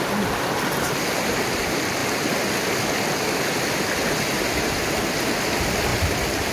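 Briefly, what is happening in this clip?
Shallow river rushing over rocks and stones, a steady wash of water.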